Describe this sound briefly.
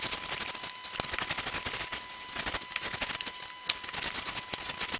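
Small balsa plane shaving a balsa wingtip block in repeated rasping strokes, wood scraping against the blade.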